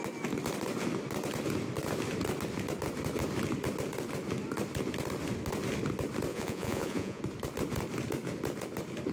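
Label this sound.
fireworks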